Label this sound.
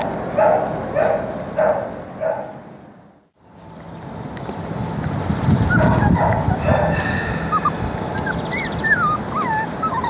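puppy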